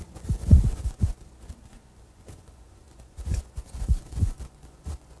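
A handful of soft, irregular low thumps: a cluster in the first second and a half, then several more spaced about half a second apart in the second half. There is no speech.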